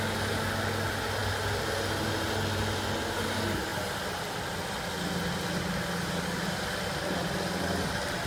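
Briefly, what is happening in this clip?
Boat travel lift's engine running steadily while it carries a boat in its slings.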